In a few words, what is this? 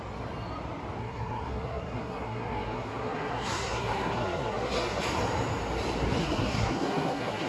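subway train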